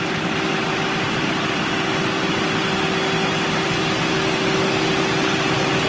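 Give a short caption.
Engine-driven pumping equipment running at a steady pitch with a constant hum, pumping floodwater out of a flooded building.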